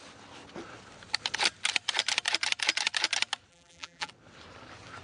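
A rapid clatter of sharp clicks, about twenty in a little over two seconds, starting about a second in.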